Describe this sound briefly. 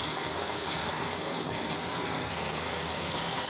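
Steady sizzling and bubbling of koi fish parcels wrapped in bottle gourd leaves, cooking in oil and gravy in a pan.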